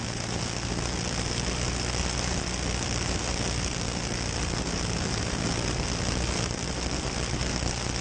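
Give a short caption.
Caged dirt-oval champ kart's single-cylinder engine, heard on board at racing speed, running hard steadily.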